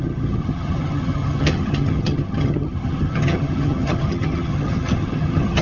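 Komatsu PC130F-7 swamp excavator's diesel engine running steadily as the boom and bucket work, with scattered sharp clicks and clanks from the machine at irregular moments.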